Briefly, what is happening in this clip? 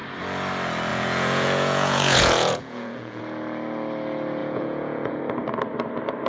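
Supercharged SVT Cobra 4.6-litre V8s accelerating hard in a string of short clips, the supercharger whine climbing with the revs and dropping back again and again; the later clips are a Whipple twin-screw supercharger.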